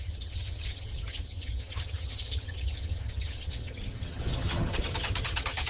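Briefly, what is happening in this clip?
A broom scrubbing a wet concrete floor.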